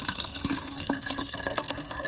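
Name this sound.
pouring water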